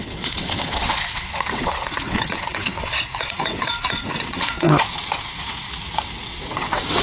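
Diced onions sizzling in a hot steel pot on a portable gas-canister camping stove, with a steel spoon stirring and clicking against the pot.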